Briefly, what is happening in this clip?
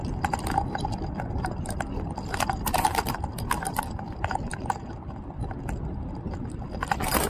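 Rattling and clicking from a two-wheeler ride over paved road, with a steady rumble of wind and road noise and several louder knocks as it goes over bumps.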